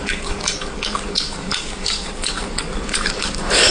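Close-miked chewing of braised intestine, with many short, wet, sticky mouth clicks a few times a second and a bite near the end.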